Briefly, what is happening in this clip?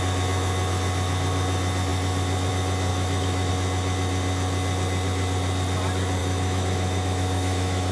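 Electric mini floor mill running steadily under load as dried red chillies are fed into it: a loud, unchanging machine hum.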